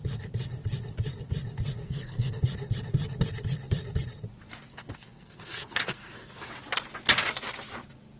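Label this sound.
knife sharpener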